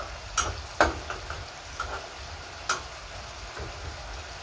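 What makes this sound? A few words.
utensil clinks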